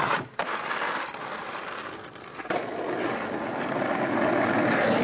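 Skateboard popping at the start and landing on a bench about half a second in, then scraping along it. A knock comes near the middle, and the wheels roll on rough asphalt, growing louder toward the end.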